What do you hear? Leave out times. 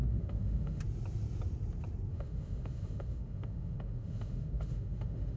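Hatchback car being driven slowly, a steady low rumble of engine and tyres heard from inside the cabin.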